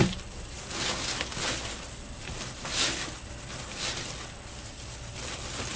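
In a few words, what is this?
ribbon rustling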